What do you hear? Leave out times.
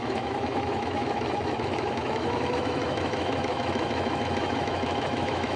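Janome electric sewing machine running steadily as it stitches a buttonhole under its buttonhole foot.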